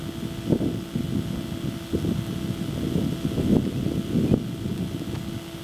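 Wind buffeting the microphone, an uneven low rumble that rises and falls in gusts, with a steady low hum underneath.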